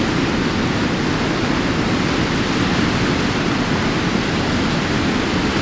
Island Štvanice, Praha, Česko - Water rolling over the Weir on the Vltava river
Water rolling continuously over the weir on the Vltava river by the hydroelectric power plant on the tip of the Štvanice island. Recorded on Zoom H5 with the SSH6 shotgun mic.